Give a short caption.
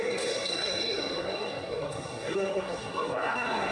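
Sports referee's whistle blown in long steady blasts in a reverberant gym, stopping play.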